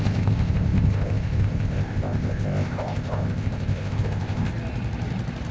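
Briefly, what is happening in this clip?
Small garden tractor engine running steadily at low throttle, a constant low hum, as the tractor creeps up onto a teeter-totter balance board.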